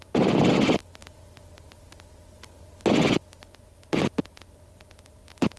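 Short bursts of static hiss on the helicopter's radio and intercom audio: four of them, the longest about half a second near the start, the rest shorter. Between them the line is nearly quiet except for a faint steady hum.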